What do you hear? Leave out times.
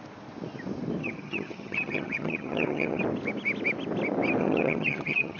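Young ducks peeping.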